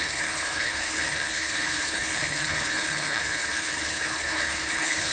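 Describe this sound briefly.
T-250 RC helicopter running in a hover, picked up by a camera mounted on the helicopter: a steady high whine of motor and rotor gearing.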